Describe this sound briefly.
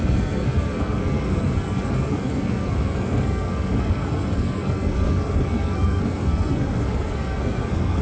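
Cabin noise of a CRJ regional jet on its landing rollout.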